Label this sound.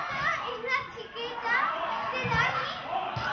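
children shouting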